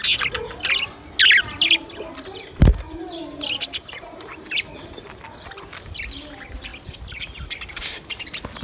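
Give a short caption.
A flock of budgerigars chirping and chattering in many short, high calls.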